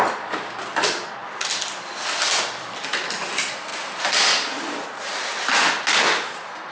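Cardboard packaging being handled: a box's flaps opened and its cardboard insert tray slid up and out, in a series of short scrapes and rustles, the loudest about halfway through and a pair close together about five and a half seconds in.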